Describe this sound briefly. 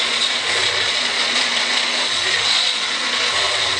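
Rotary tool (Dremel) with a grinding stone running steadily, grinding out the inside of an aluminium motorcycle handlebar end.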